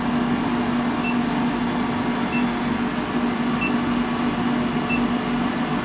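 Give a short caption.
Induction heater running as it heats a steel bar in its flexible wand coil: a steady low hum.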